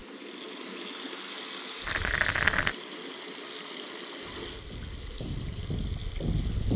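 Water running from a tap into a bathroom sink, a steady hiss that drops lower and quieter about four and a half seconds in.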